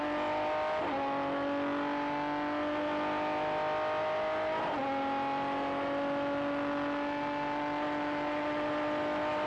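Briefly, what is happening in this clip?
Engine of a V6 racing pickup truck heard from inside the cockpit at racing speed.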